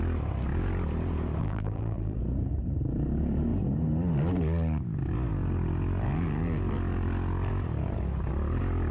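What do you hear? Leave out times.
Race ATV engine running as the quad is ridden along a rutted dirt trail, its pitch rising and falling with the throttle.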